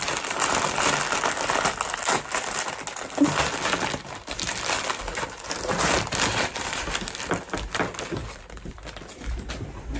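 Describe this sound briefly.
Clear plastic bags crinkling and rustling in irregular bursts as they are handled and unpacked.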